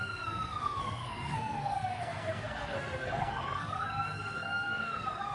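Siren wailing, slowly rising and falling about once every four and a half seconds. About halfway through, a faster, rapidly repeating sweep joins it.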